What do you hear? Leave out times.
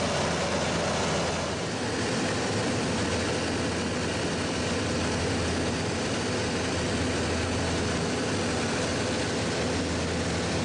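Steady cabin noise of an aircraft in flight, heard from inside through the window seat.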